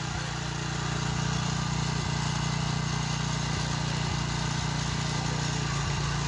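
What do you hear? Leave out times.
Small petrol engine of a portable rail track machine running steadily at a constant speed.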